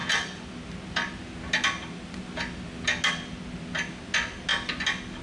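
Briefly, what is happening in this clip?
Ratchet wrench clicking in short strokes as it cranks the screw of a hydraulic ball joint separator, loading the tool against the ball joint of a BMW X5 front lower control arm. A steady low hum runs underneath.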